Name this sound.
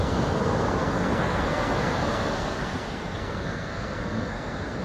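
ocean waves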